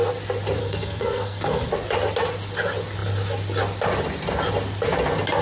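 Spatula stirring and scraping a blended onion, garlic and dried-shrimp paste frying in oil in a granite-coated non-stick pot. It makes light sizzling, with irregular clicks and knocks of the spatula against the pot.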